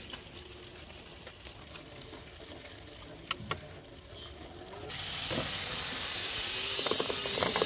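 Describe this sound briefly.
Fuel poured from a plastic jerrycan through a bottle funnel into a tractor's fuel tank.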